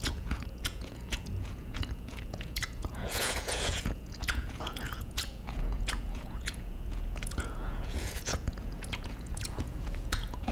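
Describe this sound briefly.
Close-up eating sounds: a person chewing a mouthful of avocado ice cream with crunchy chopped almonds, many small crisp crunches.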